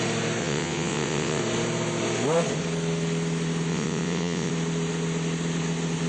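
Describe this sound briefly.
Champ Car race engine, a Cosworth turbocharged V8, running steadily at idle.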